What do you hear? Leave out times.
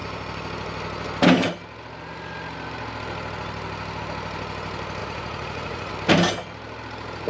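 Wood-Mizer LT40 portable band sawmill's Kohler engine running steadily.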